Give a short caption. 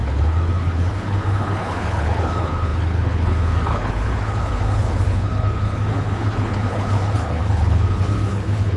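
Dubbed-in garbage truck sound: a heavy truck engine running with its reversing alarm beeping at a steady rate.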